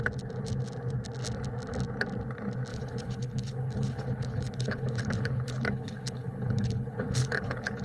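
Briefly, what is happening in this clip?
Bicycle riding along a snow-covered trail: a steady rolling noise from the tyres and bike, with frequent rattles and clicks.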